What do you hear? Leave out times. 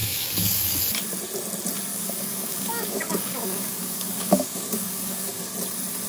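Water running from a tap into a kitchen sink.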